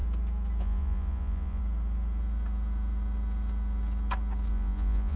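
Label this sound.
truck engine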